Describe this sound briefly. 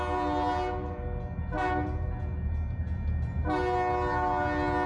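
Horn of a Union Pacific EMD SD40N diesel locomotive leading a light-engine move, sounding the grade-crossing signal: two long blasts, a short one.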